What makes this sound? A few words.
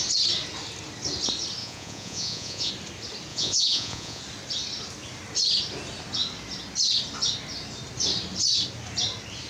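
bird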